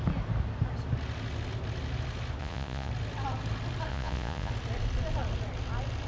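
Outdoor ambience: a steady low rumble with faint, distant voices talking, and a few soft knocks in the first second or so.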